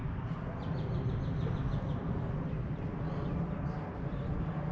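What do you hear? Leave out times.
Urban park ambience: a steady low rumble, with a few faint bird chirps.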